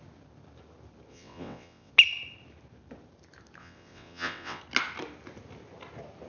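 A single sharp click with a brief ringing tone about one and a half seconds in, followed a couple of seconds later by a few lighter knocks and rustling.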